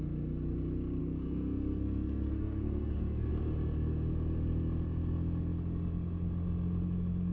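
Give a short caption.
Cafe racer motorcycle engine running while riding.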